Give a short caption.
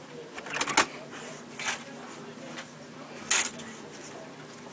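A dog nosing a cloth over a bunch of keys on a desk: several short bursts of keys jingling and fabric rustling, with pauses between them.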